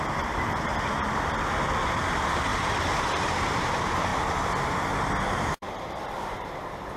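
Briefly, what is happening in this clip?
Steady city street traffic.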